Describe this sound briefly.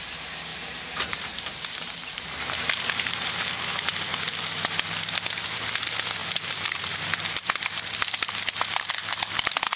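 A GMC Sierra pickup's engine runs steadily under load in four-wheel-drive low range.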